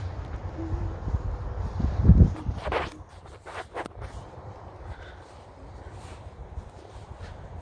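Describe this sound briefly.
Outdoor ambience: wind rumbling on the microphone.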